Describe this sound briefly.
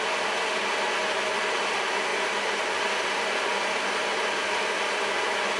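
Steady hiss with a faint hum from a pan of mushroom cream sauce simmering on a gas stovetop.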